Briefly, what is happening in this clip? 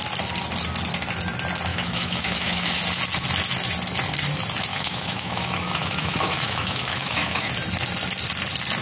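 Ready-to-fry pani puri pellets frying in hot oil in a kadai: a steady crackling sizzle as they puff up into puris.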